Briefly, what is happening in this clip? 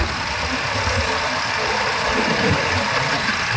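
JCB 3DX backhoe loader's diesel engine running as the machine works.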